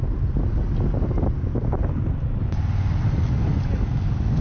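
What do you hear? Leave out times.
Wind buffeting a moving camera's microphone: a loud, steady low noise with irregular gusts, mixed with road noise as it travels with a group of road cyclists.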